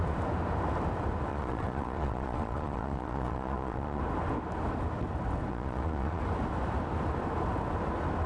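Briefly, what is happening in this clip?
Car engine drone and road noise heard from inside a moving vehicle.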